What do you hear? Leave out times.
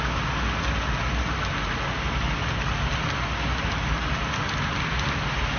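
HO-scale model trains rolling along the track: a steady, continuous running noise of wheels on rails and motors, with a fine clicking texture.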